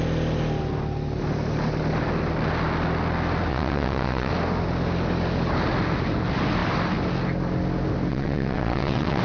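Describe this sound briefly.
Polaris Sportsman 570 ATV's single-cylinder engine running under way.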